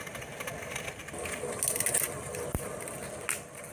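Wood cooking fire crackling under a pot: irregular sharp clicks and snaps, a quick cluster about two seconds in, then a few single sharp cracks.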